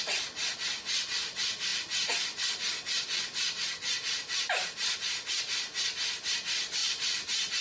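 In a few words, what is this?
workout sounds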